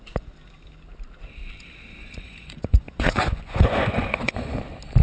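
Camera handling noise. After about three seconds of faint steady hiss, loud rustling and scraping sets in, broken by several sharp knocks.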